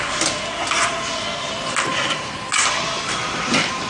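Scattered light clicks and taps from hands working on a car door and its wiring during an aftermarket camera install, about five in all with the loudest a little before three seconds in, over a faint steady hum.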